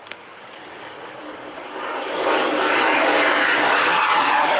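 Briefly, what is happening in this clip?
An aircraft passing overhead.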